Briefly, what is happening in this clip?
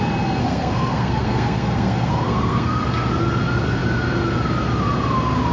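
Emergency vehicle siren wailing.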